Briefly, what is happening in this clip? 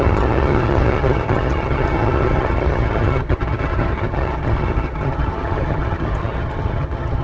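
An emergency vehicle siren wailing.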